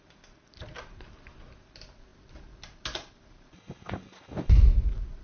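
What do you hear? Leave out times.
Computer keyboard keys clicking in scattered strokes as a terminal command is entered.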